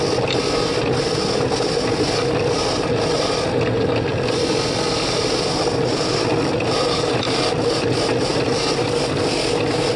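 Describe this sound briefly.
Drill press spinning a wire cup brush against a rusty steel adjustable wrench, stripping the rust: a steady motor hum under a continuous rasping scratch that varies as the wrench is moved against the bristles.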